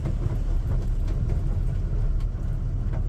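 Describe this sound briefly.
Lorry engine running with road noise, heard from inside the cab while driving slowly over a rough, muddy road.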